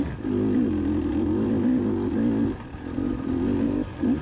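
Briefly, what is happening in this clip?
GasGas dirt bike engine revving up and down as the rider works the throttle over rough singletrack, with short drops in sound each time the throttle is shut.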